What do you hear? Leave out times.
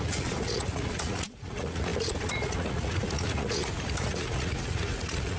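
Small antique stationary gas engine running: a steady low drone with an irregular scatter of sharp clicks and pops.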